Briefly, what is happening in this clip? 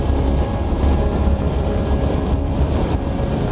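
A BMW K1300 motorcycle's inline-four engine running steadily at cruising speed, with heavy wind buffeting on the fairing-mounted microphone.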